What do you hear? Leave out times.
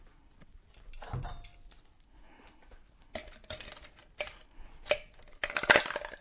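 Glass and metal clinks and knocks of a Boston shaker being taken apart after shaking: the mixing glass comes off the steel tin and a coiled Hawthorne strainer is fitted onto the tin. There are several sharp clinks with a brief metallic ring.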